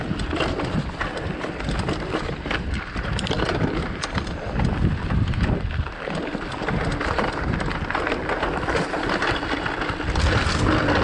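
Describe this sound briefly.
Decathlon Rockrider mountain bike rolling over rough, rocky singletrack: tyres crunching on stones and gravel, with frequent sharp knocks and rattles from the bike. Wind rumbles on the microphone at times.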